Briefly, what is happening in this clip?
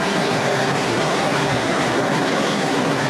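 Rail-grinding train approaching and passing: a diesel engine hum under a harsh, even grinding noise from its grinding stones working the rails.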